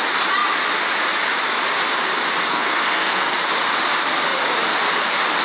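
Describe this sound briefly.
Night chorus of crickets and other insects: a steady, high, continuous trill over a hiss.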